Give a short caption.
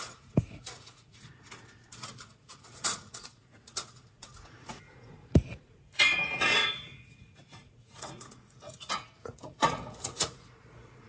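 A metal head gasket being laid on the cast-iron deck of a Caterpillar 3406 engine block and shifted into place by hand.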